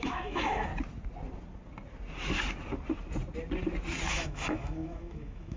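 A Steelbird full-face motorcycle helmet's plastic shell being handled: two sharp clicks near the start and another about four and a half seconds in, with soft rubbing and rustling in between.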